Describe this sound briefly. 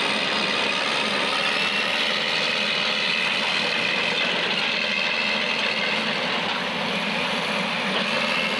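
Samsung SD250 crawler dozer's diesel engine running steadily under way.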